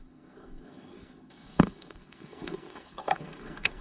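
Mostly quiet, then a sharp click about two seconds in and a few lighter clicks and rustles as a mountain bike is set moving again on a grassy trail.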